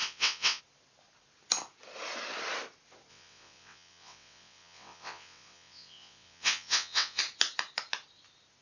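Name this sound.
pattern rapping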